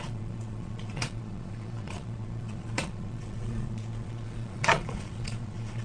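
Baseball cards being flipped through by hand: a scattering of faint clicks and flicks of card on card, the loudest about four and a half seconds in.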